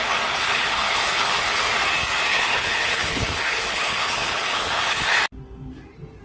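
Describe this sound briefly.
Handheld circular saw cutting through sheet metal: a continuous, harsh, high cutting noise.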